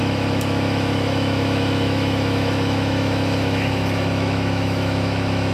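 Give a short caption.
Electric air compressor motor running steadily with a low hum, building tank pressure.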